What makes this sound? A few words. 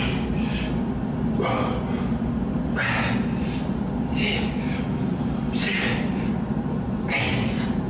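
breathing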